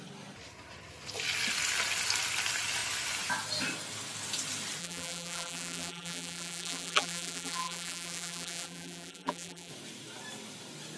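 Sliced onions sizzling in hot oil in a frying pan: a loud burst of sizzling starts about a second in as they hit the oil, easing after a couple of seconds into steady frying. A few sharp clicks of a spoon stirring against the pan.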